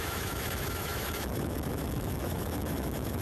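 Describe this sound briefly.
Helicopter turbine and rotor noise heard from aboard: a loud, steady drone with a high whine. The sound changes abruptly several times.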